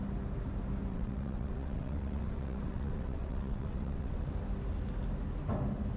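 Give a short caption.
Steady engine and machinery noise with a constant low hum, typical of a tow tractor pulling a helicopter at a dockside ship ramp.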